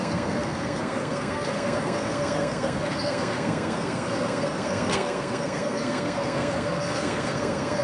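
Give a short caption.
Sawmill log-deck machinery running steadily: circular bucking saws and a lugged chain conveyor give a loud, even din with a constant tone, broken by a few short knocks and clanks of logs and steel.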